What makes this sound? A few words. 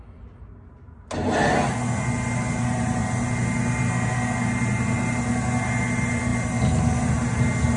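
milling machine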